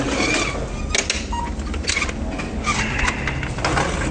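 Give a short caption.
Supermarket ambience: a steady low hum with scattered clicks and knocks.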